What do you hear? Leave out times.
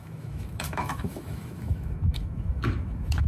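Buckles on a dog harness clicking and its straps rustling as the harness is fastened and adjusted: a string of sharp clicks throughout.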